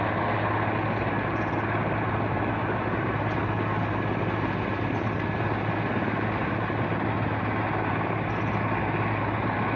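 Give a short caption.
Helicopter hovering, its rotor and engine making a steady drone with a constant low hum.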